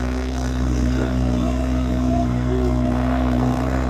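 Can-Am Renegade 1000 XMR ATV's V-twin engine running wide open at one steady pitch as the quad ploughs through the mud pit; the rider feels it is not pulling the RPMs it should. The engine note cuts off suddenly near the end.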